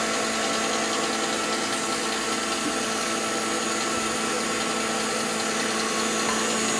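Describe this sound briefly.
Electric cumin grinder (pulveriser) machine running steadily, grinding cumin seed into powder, with a constant hum.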